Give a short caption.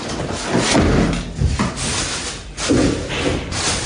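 Plastic shopping bags rustling as groceries are unpacked and handled on a kitchen counter.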